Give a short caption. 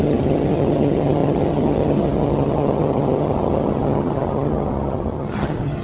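Sea surf washing over and around shoreline rocks: a steady rush of waves.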